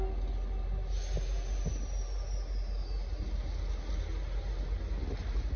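V/Line N class diesel locomotive and its carriages rolling slowly along a curved track, with a steady low rumble. About half a second in, a thin high squeal from the train's running gear starts and slowly falls in pitch for about two seconds.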